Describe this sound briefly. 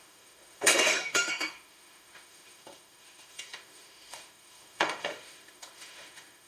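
Metal tube cake pan and plate clanking as a baked pound cake is flipped out of the pan and the pan is lifted off and set down: several separate clanks with a ringing tail.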